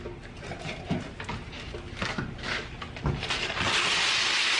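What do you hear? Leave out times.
Aluminium foil being pulled off the roll and torn off.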